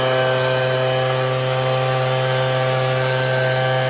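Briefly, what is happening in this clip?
Echo PB-9010T backpack leaf blower's two-stroke engine idling roughly.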